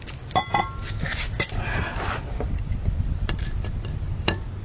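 Metal tools being handled, clinking and clattering: a few sharp knocks, one with a short metallic ring about half a second in, and a brief scraping rustle in the middle, over a steady low rumble.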